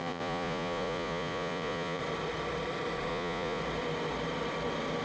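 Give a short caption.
CNC machine running steadily while laser engraving: a constant whir with a few faint steady whines in it.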